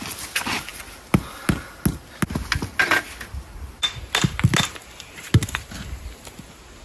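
Sharp knocks of a hand tool striking stone: about seven irregular strikes, the loudest just past the middle.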